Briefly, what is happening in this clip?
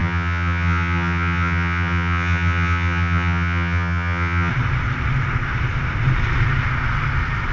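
Steady rush of air from a paraglider in flight, buffeting the action camera's microphone as constant wind noise.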